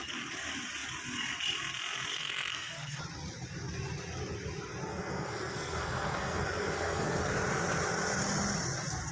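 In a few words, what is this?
vehicle horn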